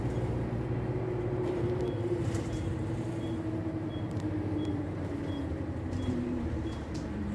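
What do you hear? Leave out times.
Interior of a Renault Citybus 12M city bus on the move: a steady engine and drivetrain drone.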